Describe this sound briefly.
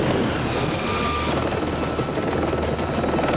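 Helicopter flying, its rotor and engine running steadily.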